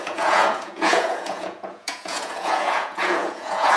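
Metal spatula scraping the bottom of a stainless-steel saucepan full of foaming cleaning liquid, in repeated rasping strokes roughly once a second. It is working loose burnt-on residue from the pan.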